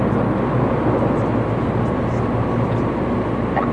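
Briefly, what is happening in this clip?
Street traffic.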